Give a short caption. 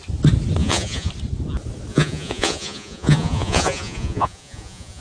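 Cricket bat hitting balls in a practice net.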